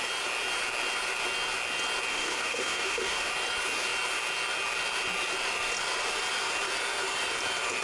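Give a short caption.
Electric hand mixer running steadily at a constant speed, its beaters whisking egg yolks and sugar in a stainless steel bowl.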